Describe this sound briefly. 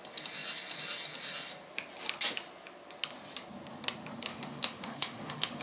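Milling machine with its table being moved under the drill.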